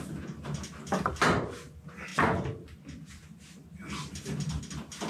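Irregular knocks and creaks, with straining noises, as a heavy car is pushed by hand to roll it up onto a thick wooden board.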